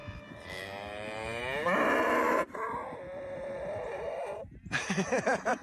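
Cattle mooing: one long moo starts about half a second in, rises in pitch and is held for about four seconds. Near the end comes a quick run of short, pulsing calls.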